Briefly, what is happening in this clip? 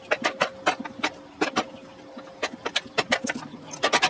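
Metal parts of a lathe's overhead drive and its hanging chain being handled.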